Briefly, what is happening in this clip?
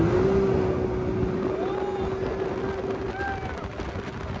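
Turbocharged three-cylinder engine of a Can-Am Maverick X3 XRS side-by-side accelerating hard.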